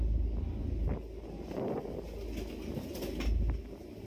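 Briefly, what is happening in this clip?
Wind buffeting the microphone in gusts, over a steady low rumble, recorded from a moving boat.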